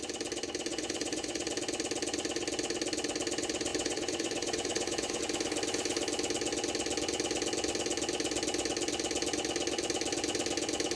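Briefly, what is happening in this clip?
Moriya Stirling hot-air engine running steadily.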